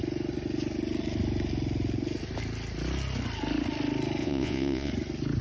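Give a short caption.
Motorcycle engine running on the move, its note rising and falling with the throttle as it rides along a dirt trail.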